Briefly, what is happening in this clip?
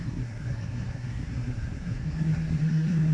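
Strong wind making a low, steady rumble.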